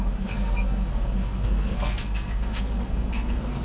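SRT diesel railcar running slowly on the Maeklong line, heard from on board: a steady low engine rumble with irregular clicks and knocks from the wheels and track.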